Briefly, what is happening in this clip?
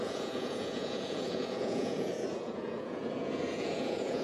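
Brazing torch flame burning against a copper refrigerant joint.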